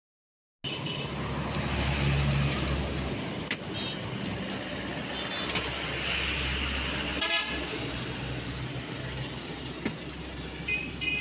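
Street traffic: a steady engine and road rumble with several short vehicle horn toots, the loudest about halfway through.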